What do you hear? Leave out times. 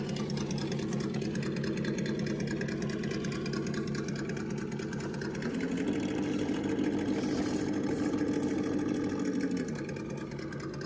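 Electric motors and geared drivetrains of RC crawler trucks whining.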